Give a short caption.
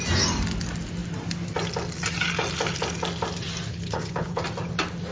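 Metal spoon and fork clicking and scraping against a small metal serving pan as a baked fish is lifted out of it.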